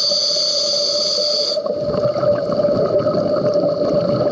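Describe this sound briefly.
Underwater audio of a scuba diver breathing through a regulator.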